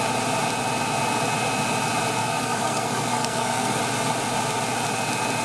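Small shop dust collector's blower running steadily, air rushing through its 4-inch flex hoses, with a faint steady whine over the rushing noise.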